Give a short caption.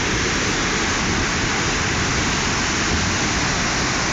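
The Great Falls of the Passaic River in flood: a loud, steady rush of falling and churning water.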